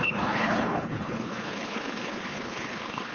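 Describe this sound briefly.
A car engine running with a steady hum as a race support car moves past, with people talking in the background.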